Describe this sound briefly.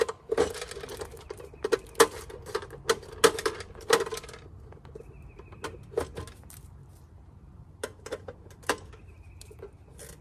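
A wrench working on the bolts under a deer feeder's motor box: irregular clusters of sharp metallic clicks and clinks.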